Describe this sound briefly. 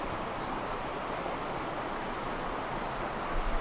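Steady rush of a mountain stream's flowing water, an even hiss with no change in strength.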